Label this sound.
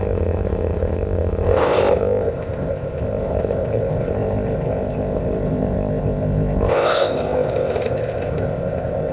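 car engine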